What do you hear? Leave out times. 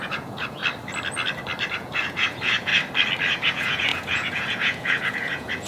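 Mallard-type hen ducks quacking.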